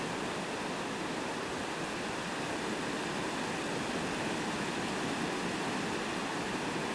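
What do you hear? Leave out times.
A steady, even rush of ocean surf breaking on a beach.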